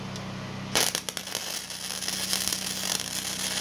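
Flux-core (gasless) wire-feed welder arc crackling as a lap weld is run on overlapped thin sheet steel. It strikes suddenly about a second in, crackles for about three seconds, and stops abruptly.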